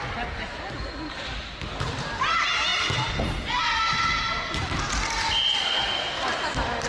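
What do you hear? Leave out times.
Volleyball play in a large indoor sports hall: players' voices calling out, and volleyballs being hit and bounced on the hardwood floor.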